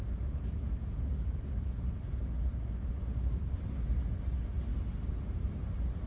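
Interior ride noise of a Bombardier MultiLevel cab car rolling along the track: a steady low rumble with a few faint clicks.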